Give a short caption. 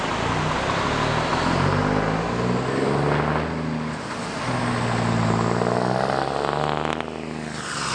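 Scania NextGen S500 truck's 13-litre straight-six diesel through an open exhaust pipe, pulling away and accelerating in steps through the gears. It passes close by.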